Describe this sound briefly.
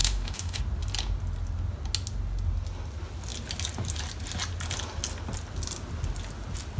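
Parchment paper crinkling and rustling as it is pressed into a metal ring cake pan.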